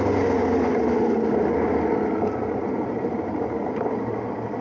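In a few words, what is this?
motorcycle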